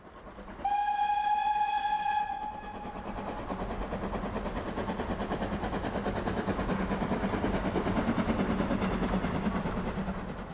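Steam locomotive whistle blowing once for about a second and a half. Then a steam train runs past with rapid rhythmic beats, fading near the end.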